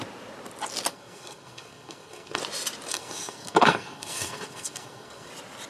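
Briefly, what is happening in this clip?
Paper-crafting handling sounds: cardstock and vellum pieces rustling and sliding on a craft mat while the liner is picked off a strip of adhesive tape.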